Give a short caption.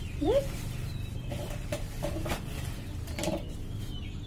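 Chickens clucking and peeping, a steady run of short falling calls, with a few rustles and knocks as a plastic bag of small fish is emptied into a steel bowl.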